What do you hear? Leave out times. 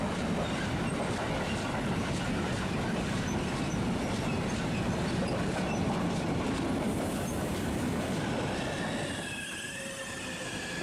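Freight train of covered wagons and tank wagons rolling past close by: a loud, steady noise of steel wheels on rail with clickety-clack and a few brief, high wheel squeals.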